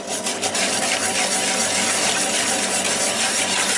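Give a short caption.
Wire balloon whisk beating a thin roux-and-water sauce in a large stainless steel stockpot: continuous sloshing, with the whisk wires ticking against the pot's sides.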